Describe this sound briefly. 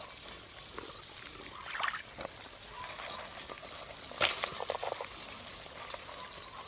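Gloved hands digging and squelching through wet mud and muddy water in a crab burrow. Scattered sharp clicks and knocks run through it.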